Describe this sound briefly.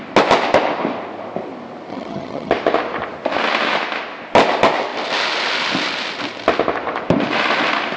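Aerial fireworks going off: a string of sharp bangs, some in quick clusters.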